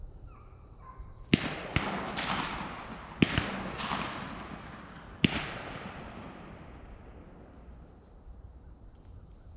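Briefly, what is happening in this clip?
Gunshots.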